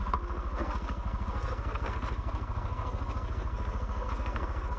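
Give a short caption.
Dirt bike engine running steadily under throttle while riding over a rocky trail, with frequent knocks and clatter from the bike bouncing over stones.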